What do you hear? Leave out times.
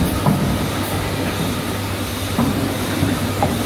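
Syringe assembly and blister packing machinery running: a steady hiss of compressed air with constant mechanical clatter and small clicks and knocks.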